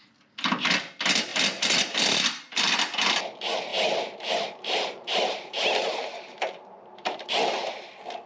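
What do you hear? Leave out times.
Cordless 24-volt impact wrench hammering in repeated bursts.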